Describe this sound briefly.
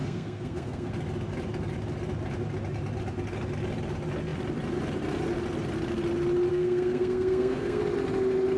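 Ski-Doo snowmobile engine running steadily while staging for a drag launch.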